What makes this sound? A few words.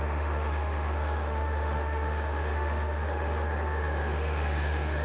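tractor engine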